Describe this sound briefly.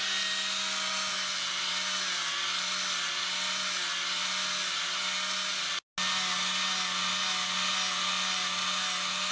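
Electric angle grinder with a sanding pad running steadily while it sands a wooden knife handle: a constant motor whine over the rasp of abrasive on wood.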